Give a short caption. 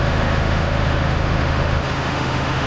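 A four-wheel-drive vehicle's engine running steadily with a low hum.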